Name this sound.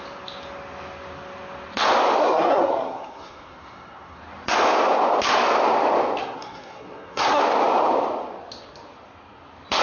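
handgun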